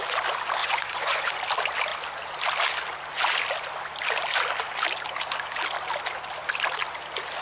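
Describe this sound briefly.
Shallow sea water splashing and trickling at the shore in a steady wash of small splashes.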